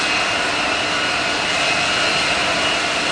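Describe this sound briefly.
Steady jet engine and airflow roar of aircraft in flight, with a thin high whine.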